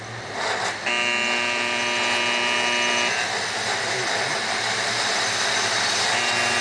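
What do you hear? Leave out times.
A test car runs down a crash-test lane into a roller safety guardrail, its running noise building.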